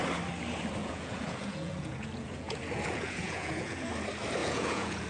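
A boat's motor running with a steady low hum while water washes past, and voices talking in the background.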